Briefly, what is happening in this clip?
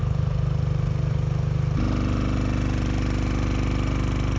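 Honda GCV160 single-cylinder four-stroke lawnmower engine driving a Johnson outboard lower unit, running steadily at top end with the boat under way.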